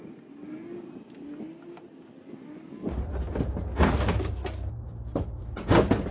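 Plastic clips on a Dodge Magnum's front bumper cover cracking loose as the cover is pulled off by hand. There are two loud sharp snaps about two seconds apart over a low wind rumble on the microphone. Before them come faint short squeaks, repeating about every half second.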